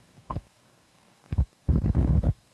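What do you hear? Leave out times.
Scattered pops and thumps from an old film's optical soundtrack running over blank leader.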